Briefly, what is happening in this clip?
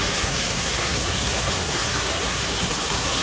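Water of a garden waterfall and stream running steadily, with a low rumble underneath.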